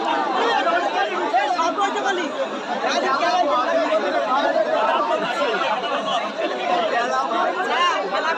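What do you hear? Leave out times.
A large crowd of spectators talking at once: a loud, steady babble of many voices with no single voice standing out.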